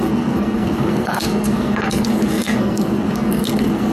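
A person chewing a mouthful of strawberry biscuit: a few soft, wet mouth clicks over a steady low hum.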